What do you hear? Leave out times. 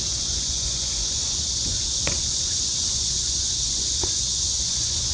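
Steady high-pitched insect chorus.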